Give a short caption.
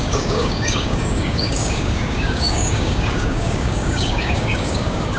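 Several birds singing, with quick falling and rising chirps and whistles, over a steady low rumble of outdoor background noise.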